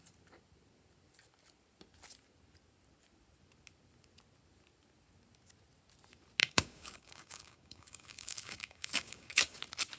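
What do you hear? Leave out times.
Glossy slime squeezed by hand out of plastic piping bags and pulled apart. The sound is irregular bursts of plastic crinkling and crackly tearing.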